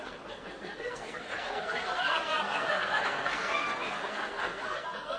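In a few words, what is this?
audience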